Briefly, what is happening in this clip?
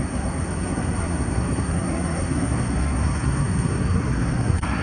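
Steady low rumble of road traffic, outdoor street ambience.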